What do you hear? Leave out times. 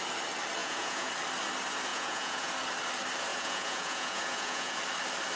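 Hair dryer blowing at full power: a loud, steady rush of air with a low motor hum, starting suddenly.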